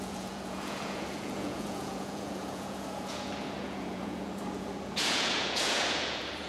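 Factory hall background: a steady machinery hum with a low drone. About four and a half seconds in, two loud, sudden noises come about half a second apart, each dying away in the hall's echo.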